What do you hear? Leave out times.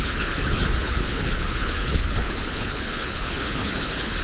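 Wind buffeting the microphone, an irregular low rumble, over a steady hiss.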